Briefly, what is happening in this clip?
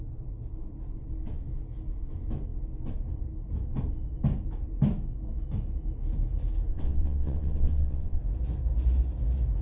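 Tatra T3SU tram heard from inside the passenger car as it gets under way.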